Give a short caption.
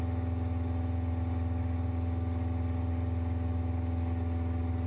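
Cessna 172's piston engine and propeller droning steadily in flight, heard from inside the cockpit as a loud, even low hum.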